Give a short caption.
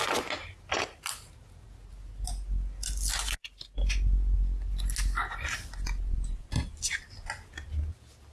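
Small scissors snipping through a translucent plastic sticker sheet in a series of short crisp cuts, with the sheet crinkling between the snips as it is handled.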